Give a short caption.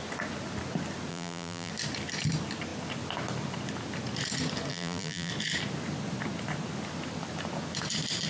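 A kitten crunching dry kibble, in short bursts of crisp crunches with pauses between them.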